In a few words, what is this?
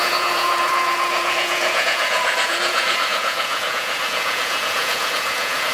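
model train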